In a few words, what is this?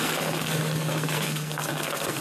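plastic balls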